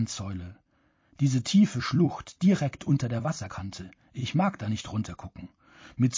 eckertalsperre - staumauer
Produktion: Deutschlandradio Kultur/Norddeutscher Rundfunk 2009
Altenau, Germany